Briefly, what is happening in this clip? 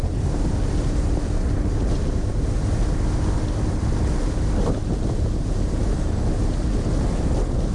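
Loud, steady wind noise buffeting the microphone while riding along an open road at speed, drowning out most other sound.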